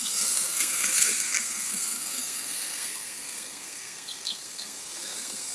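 Outdoor ambience: a steady high hiss, a little louder in the first couple of seconds, with a few faint, short high chirps scattered through the middle.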